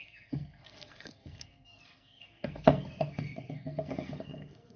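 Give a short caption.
Slotted steel skimmer stirring and pressing wet chhena curds in a cloth-lined strainer, with water dripping as the whey drains.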